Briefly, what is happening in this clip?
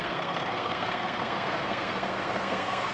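Class 37 diesel locomotive 37404 pulling its train away, its English Electric V12 diesel running steadily and heavily.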